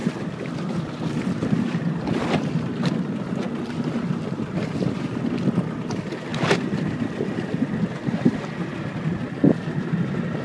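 Wind buffeting the microphone over choppy water, with water splashing around a small sailing dinghy and a few sharper splashes or knocks, the loudest about six and a half seconds in.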